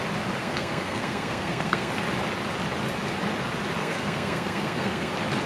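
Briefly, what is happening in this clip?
Udon broth boiling in a thin aluminium pan on a portable gas burner: steady bubbling and crackling with the hiss of the flame underneath.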